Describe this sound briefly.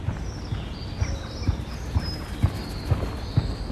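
Outdoor street ambience with small birds chirping and singing.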